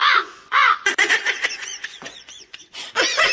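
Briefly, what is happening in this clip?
High-pitched laughter in quick giggling bursts.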